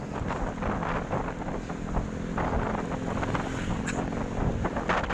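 Wind buffeting the microphone of a camera carried on a moving road bike: a steady rushing noise, with a single sharp click about four seconds in.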